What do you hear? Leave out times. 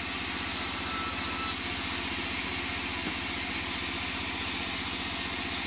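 Large sawmill bandsaw running steadily while its blade cuts through a block of teak, a loud, even noise that holds its level throughout.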